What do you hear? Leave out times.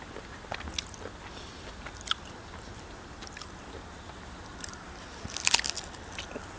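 Chewing and biting into a seaweed-wrapped triangle kimbap: faint mouth sounds and small scattered clicks.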